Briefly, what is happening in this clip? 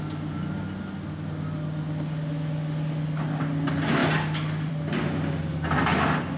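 Cat hydraulic excavator's diesel engine running steadily while its bucket tears through a demolished building, with scattered crashes and clatter of sheet metal and wood debris. A few crashes come early.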